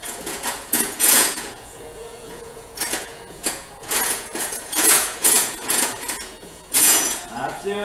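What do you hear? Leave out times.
Metal hand tools clinking and clattering in a toolbox as it is rummaged for a wrench: a string of sharp, irregular knocks and rattles.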